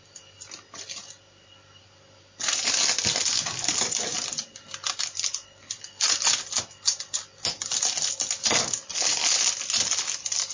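Foil-lined snack wrapper crinkling and crackling in dense bursts of sharp crackles as it is handled while a chocolate-coated alfajor is broken in half over it. A few faint rustles come first, the loud crinkling starts about two and a half seconds in, and it pauses briefly twice.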